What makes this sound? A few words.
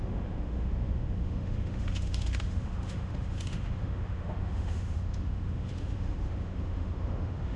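kitten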